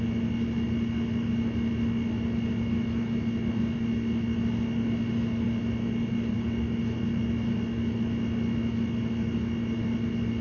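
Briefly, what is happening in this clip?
Steady machine hum with a noisy low rumble and two faint, high, even whines above it, unchanging throughout.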